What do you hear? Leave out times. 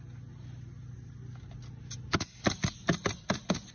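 Pneumatic roofing coil nailer driving nails into asphalt shingles.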